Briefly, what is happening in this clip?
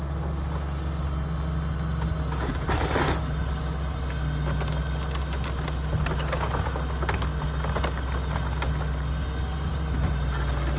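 John Deere 270C LC excavator's diesel engine running steadily under hydraulic load, with sharp cracks and splintering of old barn timber.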